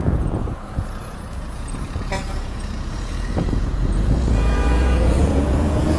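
Road traffic: a motor vehicle passing, its low engine rumble growing louder over the last few seconds, with the engine note rising in pitch.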